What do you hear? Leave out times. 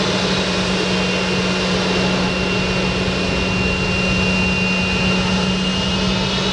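Embraer ERJ-145-family regional jet's two rear-mounted turbofans running at taxi power: a steady high whine over a low hum.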